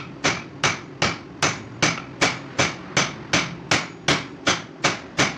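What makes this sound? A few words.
hammer on anvil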